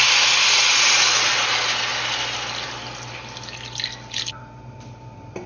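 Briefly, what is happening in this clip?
Chicken drumsticks sizzling and frying in a stainless steel pan as they are stirred.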